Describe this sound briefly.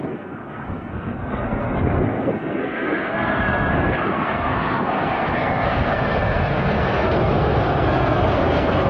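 Jet engines of a Boeing 767-300ER airliner, Pratt & Whitney PW4000 turbofans, passing at close range.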